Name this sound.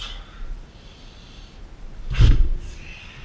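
sledgehammer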